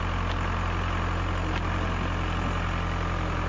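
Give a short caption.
Yanmar C25R crawler dumper's three-cylinder diesel engine running steadily at a constant speed, with a few light knocks over it.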